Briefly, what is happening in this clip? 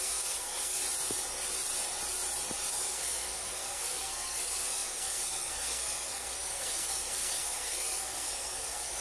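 Handheld hair dryer running steadily, a continuous rush of blown air close to the microphone.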